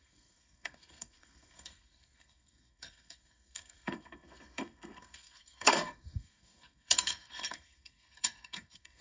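Steel clutch plates, friction plates and shims from a ZF 8HP55 automatic transmission clinking as they are stacked into a clutch pack: irregular light metal clinks and clatters, loudest about five and a half and six and a half seconds in, with one more near the end.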